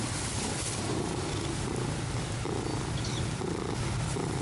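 Domestic tabby cat purring steadily while its cheeks are rubbed.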